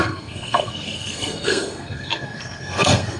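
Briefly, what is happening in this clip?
Handling of a sewing machine and the cloth under its needle: a few separate sharp clicks and some rubbing as the fabric is turned and repositioned, with no run of stitching.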